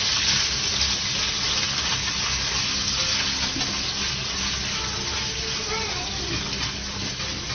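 Bacon sizzling in olive oil in a frying pan as it is stirred with chopsticks: a steady frying hiss.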